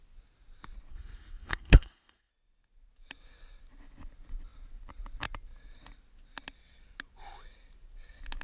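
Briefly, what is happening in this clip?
A climber's breathing with sharp knocks of hands and shoes on a steel lattice tower's ladder, over a low wind rumble on the microphone.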